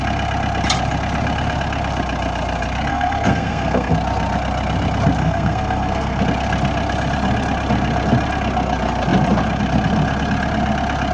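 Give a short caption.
Compact tractor engine running steadily while working through brush, with a few sharp knocks and cracks scattered through it.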